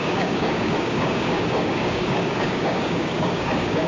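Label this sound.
machinery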